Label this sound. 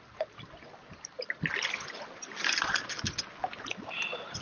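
fish splash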